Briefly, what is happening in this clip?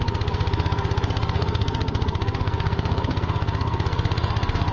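Motor Sich walk-behind tractor's engine running steadily under way, a loud, even buzz with a held tone.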